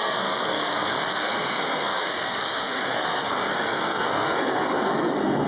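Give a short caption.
Jet-powered hearse's turbine engine running with a loud, steady rush, swelling slightly.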